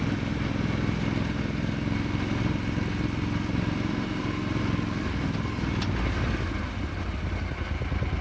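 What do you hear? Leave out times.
Argo Avenger 750 EFI amphibious 8x8's V-twin engine running steadily under load as the vehicle drives.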